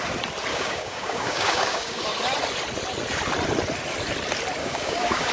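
Legs wading through knee-deep seawater, water splashing and churning around them, with louder splashes about one and a half and three and a half seconds in. Wind rumbles on the microphone throughout.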